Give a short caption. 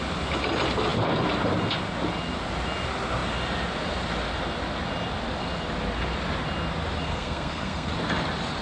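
Heavy diesel earthmoving machinery, an excavator loading a dump truck, running steadily.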